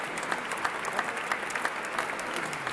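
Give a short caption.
Audience applauding steadily: a dense mass of hand claps.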